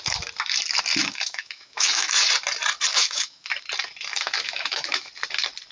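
Small plastic sachets being torn and cut open and crinkled in the hands: irregular crackling, loudest from about one and a half seconds in.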